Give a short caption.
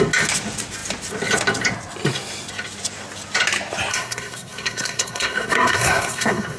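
Scattered metallic clicks and knocks from a rusty rear brake caliper being shifted by hand against its bracket while the bottom bolt is lined up and started into its thread, with a few sharper knocks among them.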